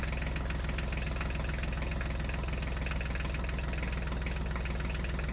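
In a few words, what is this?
tractor engine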